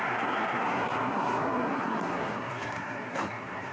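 Steady rush of churning water, with a few faint splashes from a dog paddling in a muddy pool. A faint low hum runs underneath.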